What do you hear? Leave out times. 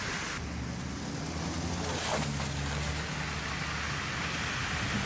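Street traffic on a wet, slushy road.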